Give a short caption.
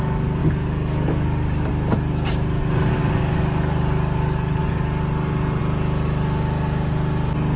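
Boat's generator running at a constant speed, a loud, even drone that does not change, with a few faint ticks over it.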